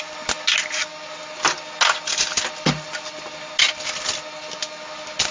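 Clinks and knocks of a glass saucepan lid and a stainless steel saucepan with its ladle being handled and taken off a table, a string of separate sharp clatters over a faint steady hum.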